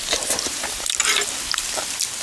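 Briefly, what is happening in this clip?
Close-up chewing and lip-smacking of a person eating spicy cucumber salad, with many short, sharp crunches and smacks.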